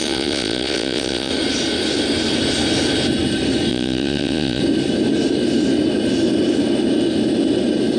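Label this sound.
gas burner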